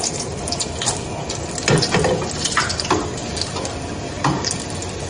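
Battered chile relleno frying in shallow avocado oil in a skillet: a steady sizzle, with a few sharp clicks and pops as metal tongs and a spatula turn it.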